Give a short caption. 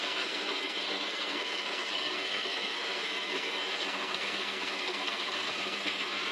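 Electric vegetable grater running steadily with a motor hum, shredding carrots.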